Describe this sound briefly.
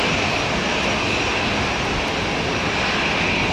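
Jet engines of a twin-engine Airbus A320-family airliner at takeoff power, running loud and steady through the takeoff roll and climb-out, with a whining fan tone.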